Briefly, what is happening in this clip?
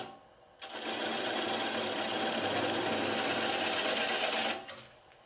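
Bowl gouge cutting the tenon off the base of a spalted beech bowl spinning on a lathe.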